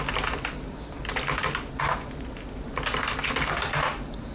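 Computer keyboard keys being typed in three short bursts of quick clicks, with one slightly louder keystroke about two seconds in.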